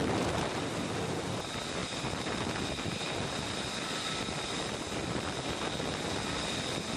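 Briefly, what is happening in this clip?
F-35C fighter jet engines (single F135 turbofans) running: a steady high whine over the rush of jet exhaust.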